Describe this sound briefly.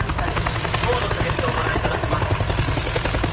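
Military helicopter flying low, its rotor chopping steadily and loudly throughout.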